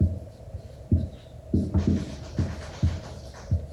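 Dry-erase marker writing on a whiteboard: the tip scratching through letters about halfway in, over a run of low, dull knocks roughly twice a second.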